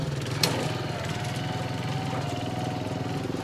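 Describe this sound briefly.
A few scattered knocks and clicks.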